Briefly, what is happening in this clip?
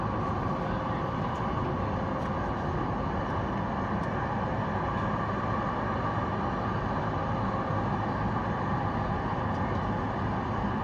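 Incheon Subway Line 2 train running through a tunnel, heard from inside the car.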